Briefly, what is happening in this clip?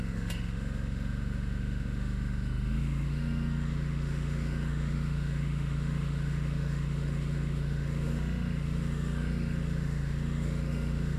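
An engine running steadily at an even pitch.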